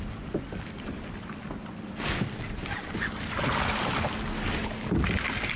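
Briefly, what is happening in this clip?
Splashing and knocking at the side of a fishing kayak as a hooked bass is brought in.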